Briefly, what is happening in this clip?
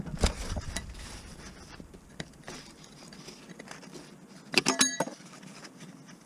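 Metal clicking and clinking of a spanner working bolts on the gearbox.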